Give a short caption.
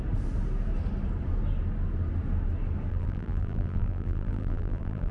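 Downtown street ambience: a steady low rumble of road traffic, with indistinct voices of people nearby.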